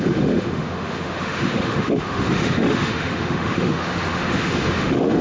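Kubota DC105X combine harvester running while cutting rice, a steady machine drone with a hiss above it. One brief louder thump comes about two seconds in.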